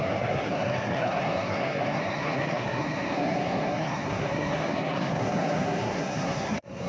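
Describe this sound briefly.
Yanmar YH7120 rice combine harvester running steadily while cutting and threshing standing rice: engine and threshing machinery at work, loud and continuous.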